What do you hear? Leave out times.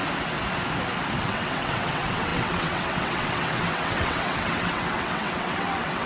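Heavy downpour: a steady, even hiss of rain pouring down.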